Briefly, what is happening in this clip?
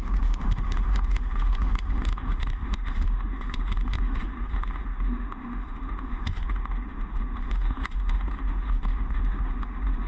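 Mountain bike riding over a dirt trail, heard through a GoPro: continuous wind rumble on the microphone with many small knocks and rattles from the tyres and bike over the rough ground.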